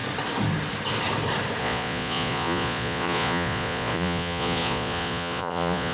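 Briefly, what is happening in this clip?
A metal spatula scrapes and knocks against a heavy iron karahi as boneless beef pieces are stirred over high heat.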